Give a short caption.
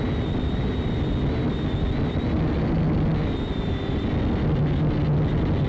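Small toy quadcopter's motors and propellers whining steadily in flight, heard loud and close through the drone's own onboard camera microphone, the whine shifting slightly in pitch as the throttle changes.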